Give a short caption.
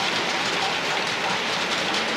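Model railway train running along the track: a steady rattle of small wheels on rail, with faint quick clicks over rail joints and pointwork.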